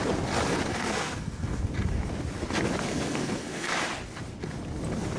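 Wind rushing over the microphone of a camera carried on a ski run, with skis hissing and scraping over packed snow, swelling in surges three or four times as the skier turns.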